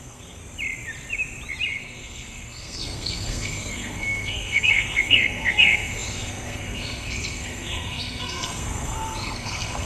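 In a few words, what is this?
birds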